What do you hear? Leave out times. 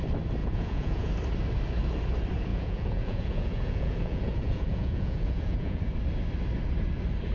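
Freight train of covered hopper cars rolling past, a loud, steady sound of steel wheels running on the rails that keeps up without a break.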